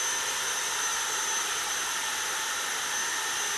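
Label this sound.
leaf blower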